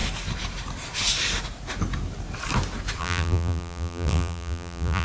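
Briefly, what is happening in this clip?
Grey plastic parts of a Warhammer 40k Necron Plasmancer miniature being handled and pressed together by hand: small sharp plastic clicks and fingers rubbing on the plastic.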